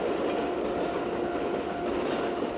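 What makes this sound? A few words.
train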